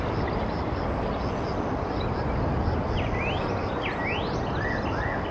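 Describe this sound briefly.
Outdoor background noise, steady throughout, with small birds chirping many short, quick notes.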